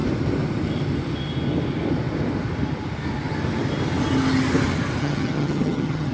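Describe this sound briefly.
Steady road traffic: motorcycle and car engines with tyre noise on the road, and several vehicles swelling louder as they pass.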